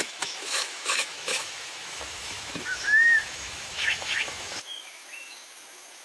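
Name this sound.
digging tool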